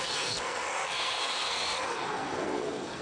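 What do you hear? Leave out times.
Angle grinder with a thin disc grinding a strip of car leaf-spring steel, throwing sparks. The grind gets louder in two spells.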